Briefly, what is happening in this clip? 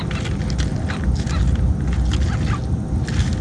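Birds calling in short, scattered notes over a steady low rumble.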